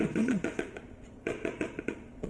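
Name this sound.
bowl tapping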